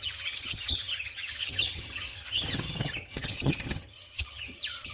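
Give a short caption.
Caged budgerigars and lovebirds chirping and chattering constantly in rapid, high, sharp calls.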